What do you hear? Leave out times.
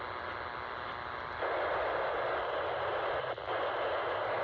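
Receiver static hissing from a PNI Escort HP 82 handheld CB radio as its channels and bands are stepped through.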